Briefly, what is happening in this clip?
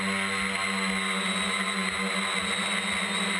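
Quadcopter's electric motors and propellers buzzing in flight, heard from the craft's own frame. The drone is steady and high-pitched.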